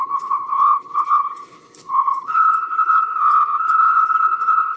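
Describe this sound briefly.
A person whistling a tune: a string of short and held notes that step and slide between pitches, with brief pauses between phrases.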